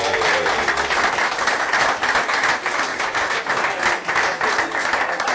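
Applause from a roomful of people: many hands clapping quickly and densely.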